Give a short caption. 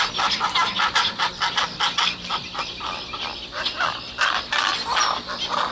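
A group of pelicans on water, with busy, irregular splashing and bird calls mixed in.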